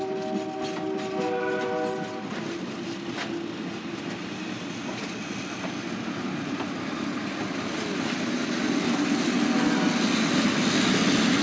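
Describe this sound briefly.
Heritage passenger train rolling slowly past, its wheels clicking over the rail joints.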